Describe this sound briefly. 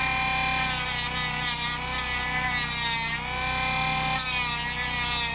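Handheld rotary tool with a sanding drum running and grinding down a small servo arm. The motor whine dips in pitch each time the drum is pressed into the part, with repeated bursts of sanding hiss.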